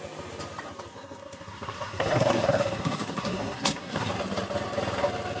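Motorcycle engine running at low speed, quieter at first and louder from about two seconds in, with a steady hum. A single sharp click about three and a half seconds in.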